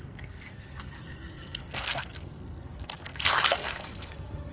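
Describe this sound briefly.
Lake water sloshing and trickling as a barramundi is released in the shallows.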